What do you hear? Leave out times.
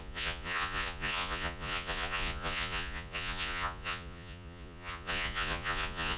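Deck of tarot cards being shuffled in the hands.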